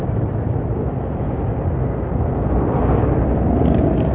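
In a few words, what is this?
road traffic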